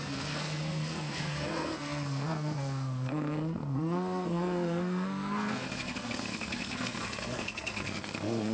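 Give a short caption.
Rally cars driven flat out past the roadside, one after another. Each engine revs up and drops back in pitch again and again through gear changes and lifts for the corners.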